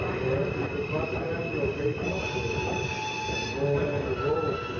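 New York City Subway F train moving slowly through the station, its wheels giving a steady high-pitched squeal over lower wavering tones, with a brighter, harsher burst in the middle.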